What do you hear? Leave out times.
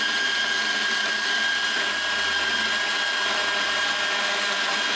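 Makita XGT PB002G 40V brushless portable bandsaw running steadily as it cuts through a thick-walled steel pipe (115 mm outer diameter, 5 mm wall) with a 10-tooth blade. The motor and blade make a steady, even whine throughout the cut.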